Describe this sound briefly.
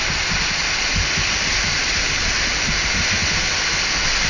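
White water rushing steadily through the outflow of a small concrete dam and churning into the river below. Uneven low gusts of wind buffet the microphone throughout.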